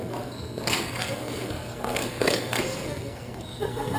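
Sharp clacks of hockey sticks striking on the rink, one about a second in, then three in quick succession a little after two seconds, with players' voices in an echoing arena.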